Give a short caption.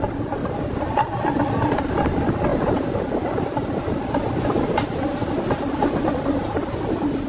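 Engine of an off-road vehicle running steadily as it drives slowly along a rocky stream-bed track, with occasional knocks from the rough ground.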